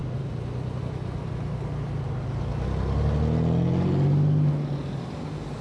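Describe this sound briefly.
Road traffic with cars and buses going by.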